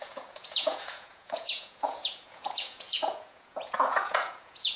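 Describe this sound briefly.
A mother hen and her day-old chicks calling back and forth: the chicks give short high peeps one after another, and the hen answers with low soft clucking that comes in denser bouts several times. This is the clucking a broody hen makes to her newly hatched chicks.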